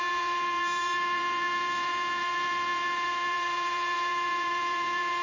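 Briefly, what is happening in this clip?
FPV racing quadcopter's motors whining at one steady pitch with many overtones.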